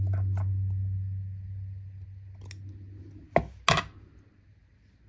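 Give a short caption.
Handwork with small craft tools while covering buttons: a few light clicks.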